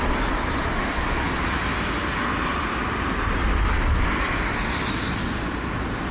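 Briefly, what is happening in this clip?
Airbus A340-300's four CFM56 jet engines running at taxi power.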